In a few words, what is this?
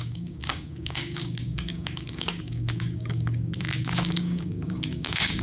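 plastic film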